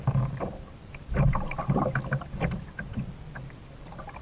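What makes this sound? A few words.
kayak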